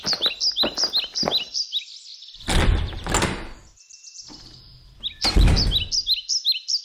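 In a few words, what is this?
bird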